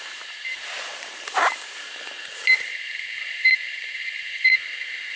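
Mammut Barryvox avalanche transceiver in search mode giving short, high beeps about once a second as it picks up another transceiver's transmit signal. A brief whoosh a little under one and a half seconds in.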